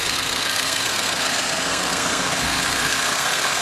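2014 GMC Terrain's 2.4-litre four-cylinder engine idling steadily, heard close up in the open engine bay, with the accessory belt and pulleys turning.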